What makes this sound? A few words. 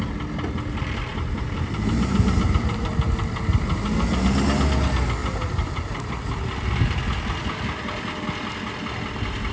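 truck engine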